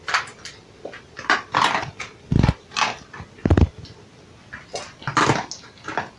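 A cat chewing and biting: a string of soft, irregular crunches about every half second, with two duller low thumps a few seconds in.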